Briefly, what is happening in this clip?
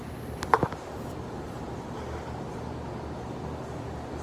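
Handling noise of a phone camera being moved and set down.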